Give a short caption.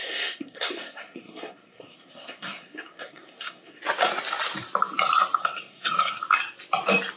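A person eating: slurping and chewing sounds.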